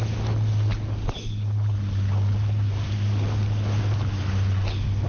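Jet ski engine running steadily under way, a constant low drone mixed with rushing water spray and wind on the microphone. About a second in, the sound briefly drops.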